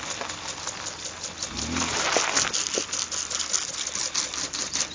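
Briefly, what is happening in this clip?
Minivan engine running as the van creeps across grass, its pitch rising and falling in several short spells of throttle. Throughout, a steady hiss of sprinkler water spraying.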